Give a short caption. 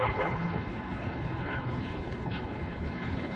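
Steady street traffic and engine rumble.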